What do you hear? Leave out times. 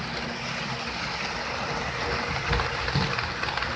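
HO-scale model trains running past on the layout track: a steady rattle of wheels on rail joints and motor hum.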